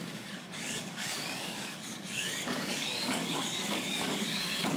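Radio-controlled monster trucks racing, their electric motors and gears whining and rising and falling in pitch with the throttle.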